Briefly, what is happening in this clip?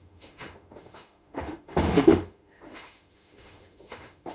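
A folding laptop table being handled and adjusted: scattered clicks and knocks from its legs, joints and parts.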